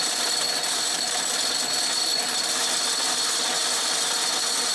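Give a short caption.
Atlas metal lathe running under power, with a steady mechanical whir from its motor, belt drive and change gears and a thin constant high whine. A single-point threading tool is taking another pass, about five thousandths deep, in a steel bore.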